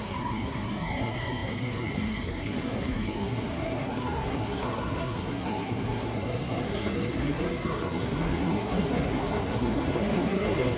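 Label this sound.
electric train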